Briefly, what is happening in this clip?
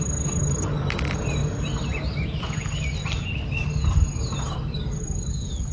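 Outdoor nature ambience.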